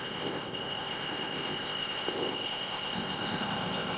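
Steady, high-pitched insect chorus in tropical forest, holding two unbroken high tones.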